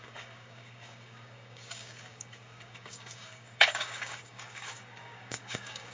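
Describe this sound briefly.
Clinks, taps and rattles of packaged goods and small items being handled and shelved, over a steady low hum.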